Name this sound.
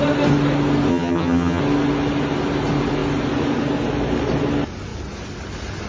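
machine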